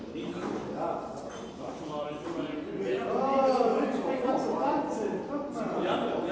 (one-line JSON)
{"title": "Wuppertal-Ronsdorf, Deutschland - Rail Station", "date": "2012-07-26 18:15:00", "description": "»Rail Station« am Bahnhof Wuppertal-Ronsdorf", "latitude": "51.23", "longitude": "7.22", "altitude": "298", "timezone": "Europe/Berlin"}